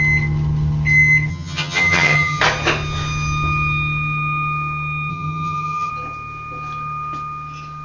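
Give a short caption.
Microwave oven running with a steady low hum.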